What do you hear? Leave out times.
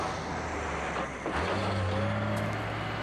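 Box truck passing close by and driving off down the highway.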